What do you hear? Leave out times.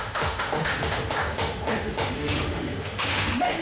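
Onlookers clapping and cheering after a back squat attempt, with scattered voices calling out over the claps.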